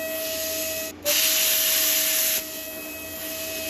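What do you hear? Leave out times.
Handheld plasma cutter cutting steel saw-blade plate.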